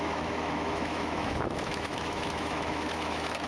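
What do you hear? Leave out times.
Mini excavator's diesel engine running steadily under hydraulic load while the Black Splitter S2X 800 threaded cone splitter bores into a large log, the wood cracking and splintering.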